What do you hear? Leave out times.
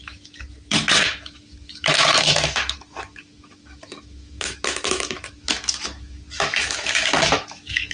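Plastic toy building bricks and parts clattering and clicking as they are picked up, handled and set down, in irregular bursts.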